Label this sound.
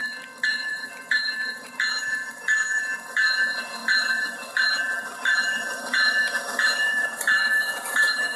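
locomotive bell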